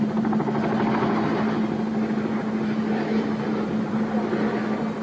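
Boeing Vertol CH-46 Sea Knight tandem-rotor helicopter flying low, its rotors beating rapidly over a steady hum.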